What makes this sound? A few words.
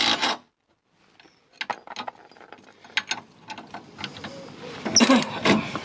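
impact wrench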